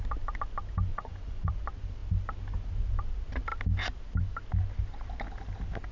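Footsteps and camera handling noise: irregular low thumps about every half second, small clicks and scrapes between them, over a steady low rumble.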